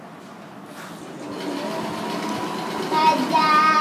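A child's voice held on a steady, high-pitched sung note: faint at first, then loud for about the last second.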